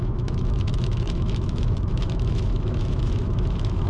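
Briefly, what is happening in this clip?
Steady road and engine noise inside a moving car.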